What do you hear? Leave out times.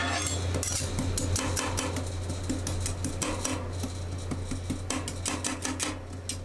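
Two steel spatulas chopping and scraping Oreo cookies in liquid ice cream base on a stainless steel cold plate.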